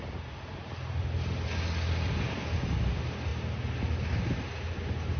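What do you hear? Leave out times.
Heavy diesel engine of crane machinery running.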